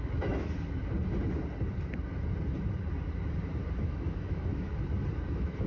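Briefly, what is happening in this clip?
Passenger train running along the line: a steady rumble of wheels on rail.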